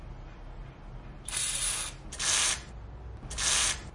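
WD-40 aerosol can sprayed through its red straw onto the rusted jack, in three short hissing bursts of about half a second each, the last near the end.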